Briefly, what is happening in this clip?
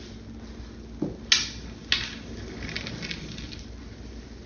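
Pair of casino dice handled and thrown on a felt craps table: light clicks and rattles as they are picked up and set.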